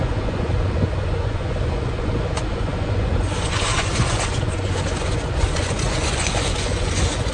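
Steady low rumble inside a parked car's cabin, with a single click about two and a half seconds in and dense close-up crackling from about three and a half seconds in.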